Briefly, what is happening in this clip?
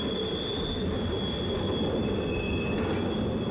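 Freight cars of a long CN freight train rolling past, their wheel flanges squealing on the rail. The squeal is several high, sustained tones that come and go and shift in pitch, over a steady rumble of wheels on track.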